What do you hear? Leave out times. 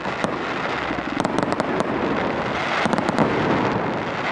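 Fireworks display: aerial shells bursting with frequent sharp bangs over a dense wash of crackling.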